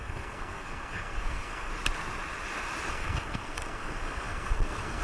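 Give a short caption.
Whitewater rapids rushing around a kayak, with water and wind buffeting the camera's microphone. A few sudden thumps and sharp clicks break through.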